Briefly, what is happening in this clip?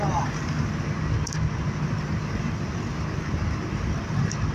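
Road noise inside a moving car: a steady rumble from the tyres and the engine's low hum.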